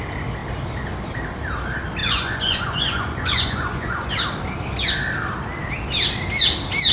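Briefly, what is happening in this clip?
Rose-ringed parakeet giving about twenty short, shrill calls, singly and in quick runs.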